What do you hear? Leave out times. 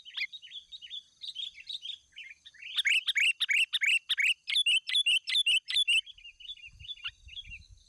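Sooty-headed bulbuls (kutilang) in agitated, non-stop 'gacor' calling.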